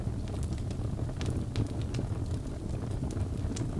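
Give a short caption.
Wood fire burning: a steady low rumble of flames with frequent irregular sharp crackles and pops from the burning logs.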